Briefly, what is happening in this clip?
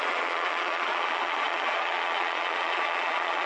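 Metal lathe running, its chuck spinning a steel bar: a steady mechanical drone from the headstock with a faint whine.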